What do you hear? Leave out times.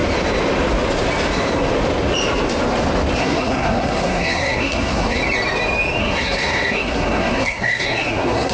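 Freight train cars, covered hoppers and tank cars, rolling past close by with a steady noise of wheels on rail.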